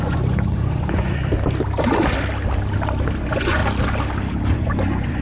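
Hooked bull redfish thrashing and splashing at the water's surface, loudest about two seconds in and again near four seconds. Under it runs the steady low hum of the boat's motor.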